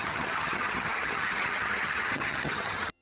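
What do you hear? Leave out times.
Stream water gushing steadily out of a channel opening into a hand-held push net, a loud even rush with a couple of faint knocks.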